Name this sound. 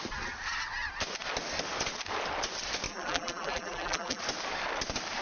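snow goose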